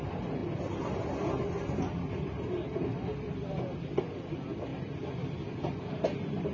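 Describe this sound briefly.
Train running along the track: a steady rumble with a few sharp clacks, heard from inside the carriage, with people talking in the background.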